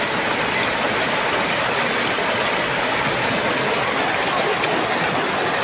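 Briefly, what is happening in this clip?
Shallow, fast-flowing stream water rushing and splashing over rocks and pebbles in a steady rush.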